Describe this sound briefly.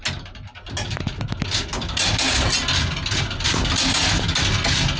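Old iron tower clock movement running, its striking train released: gear wheels and pawls clatter in a rapid stream of metallic clicks that speeds up.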